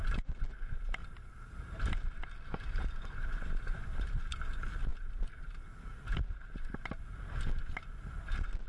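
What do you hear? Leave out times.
Mountain bike descending a bumpy dirt trail heard from a rider-mounted action camera: wind rumbling on the microphone and tyres rolling on dirt, with frequent sharp knocks and rattles from the bike over bumps and a steady high buzz.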